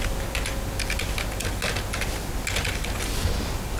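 Computer keyboard being typed on: a quick, irregular run of key clicks as a short name is entered.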